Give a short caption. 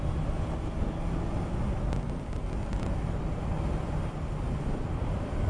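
Motorcycle engine running at road speed under a steady rush of wind and road noise, its note rising and falling a few times.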